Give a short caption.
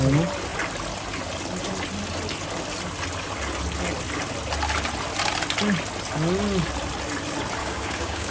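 Steady trickle of running water in a shallow freshwater crayfish pond.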